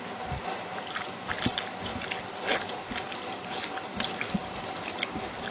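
Wet, irregular squelching of a bare hand kneading thinly sliced beef through a blended spice marinade in a bowl.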